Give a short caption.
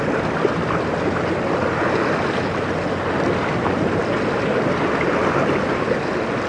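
Steady wind buffeting the microphone over choppy river water lapping at the shore.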